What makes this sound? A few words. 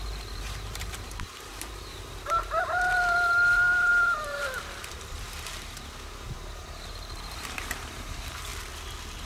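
rooster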